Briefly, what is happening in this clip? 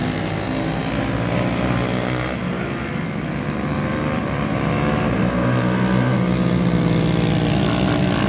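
Engines of small winged dirt-track race cars running at racing speed, the pitch rising and falling as they accelerate and lift.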